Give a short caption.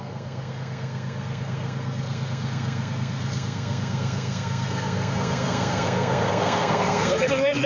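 Two GE ES44C4 diesel locomotives passing at speed at the head of an intermodal train.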